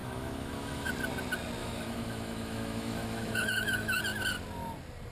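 Small scooter engine running beneath the rider, its note rising and then easing back off, with rushing rumble underneath. A wavering high squeal lasting about a second comes in a little past the middle and is the loudest part.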